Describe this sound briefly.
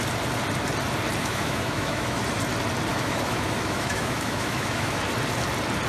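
Chicken and potato curry simmering in a wok on a gas burner: a steady sizzling hiss with faint ticks of popping bubbles, while a nylon spatula stirs it.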